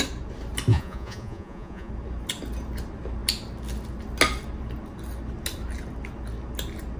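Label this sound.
chewing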